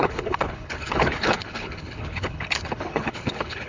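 Metal suspension and brake parts clinking and knocking as they are handled and fitted by hand at the front hub and caliper. A sharp knock at the very start is the loudest, followed by scattered irregular clicks.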